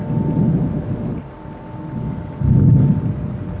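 A low rumbling noise that swells twice, once around the start and louder about three seconds in, over a faint steady hum.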